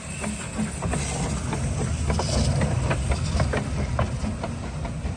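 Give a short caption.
Small narrow-gauge steam locomotive (an Andrew Barclay 0-4-0 well tank) running slowly past close by, with a low rumble, irregular clanks and knocks from its wheels and motion, and hissing steam.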